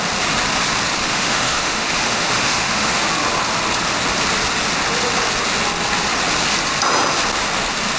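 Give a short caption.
Water from a mall water clock's fountain jets splashing steadily into its pool.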